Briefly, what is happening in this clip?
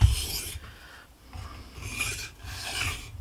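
A knife blade stroked back and forth by hand across a KUNQUN white-corundum whetstone, its 1000-grit face.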